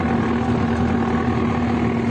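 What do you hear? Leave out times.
Preet 6049 tractor's four-cylinder diesel engine running steadily under heavy load, heard from the driver's seat while pulling a disc harrow through worked soil. The engine note holds an even pitch throughout.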